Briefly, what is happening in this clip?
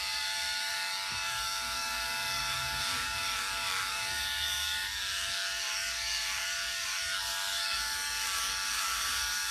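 Handheld electric shaver buzzing steadily as it is run over the chin and neck, cutting through beard hair.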